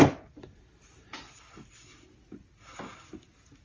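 The end of a spoken phrase, then a few faint, short rustles and light clicks of hands handling the wires and plastic chassis of an HO-scale model locomotive.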